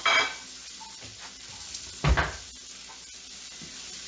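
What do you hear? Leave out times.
Floured chicken breast frying in a large pan, a steady sizzle.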